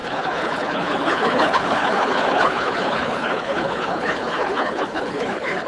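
Sitcom studio audience laughing steadily.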